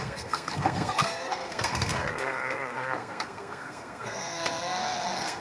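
Two wavering, bleat-like calls, the first about a second in and lasting about two seconds, the second shorter and raspier near the end.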